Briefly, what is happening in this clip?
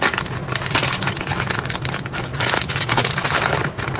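Plastic spice packets crinkling and rustling as they are handled and tipped out over a mixing bowl. The crackling is dense and irregular.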